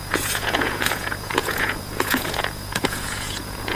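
Scoop stirring soaked fishing pellets in a bait bowl: irregular rustling and scraping, with several sharp clicks of the scoop against the bowl, the loudest a little past two seconds in.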